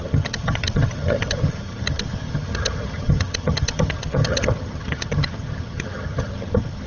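Mountain bike rolling over a rough dirt trail: a steady stream of irregular sharp clicks and light knocks as the bike rattles over bumps, leaves and sticks.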